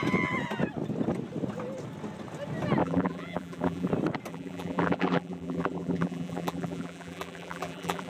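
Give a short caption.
Young children squealing and laughing on a bumpy ride, over the steady rumble and rattle of a tractor-pulled barrel train rolling across dirt.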